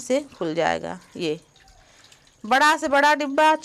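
A woman's voice speaking, with a short pause about halfway through.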